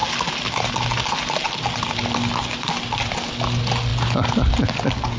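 Hooves of a pair of carriage horses clip-clopping on a hard gravel track as the horse-drawn carriage moves away.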